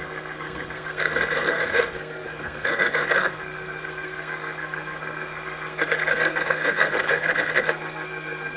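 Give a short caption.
Rotimatic roti maker's kneading drive running with the rotator cup removed, making an abnormal noise over a steady hum. The owner traces the noise to the rotator's bearing and motor, the bearing needing grease.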